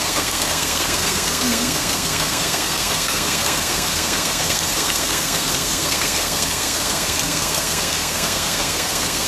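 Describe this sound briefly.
Heavy rain falling steadily, an even hiss with occasional faint ticks.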